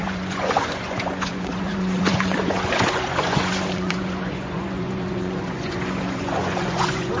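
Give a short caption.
Shallow river water sloshing and splashing around waders as people wade through it, with irregular splashes throughout. A steady low hum of held tones sits underneath.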